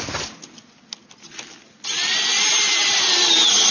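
Cordless drill driving a screw through the nailing flange of a vinyl J channel: a few light handling clicks, then about halfway in the drill starts and runs steadily with a high whine.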